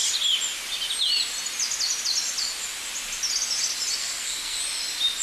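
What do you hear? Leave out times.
Many small birds chirping and twittering, with overlapping high, quick calls and trills.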